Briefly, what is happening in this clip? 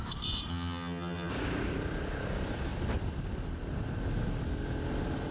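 Motorcycle engine running under way, mixed with a steady rush of wind and road noise on the bike-mounted microphone.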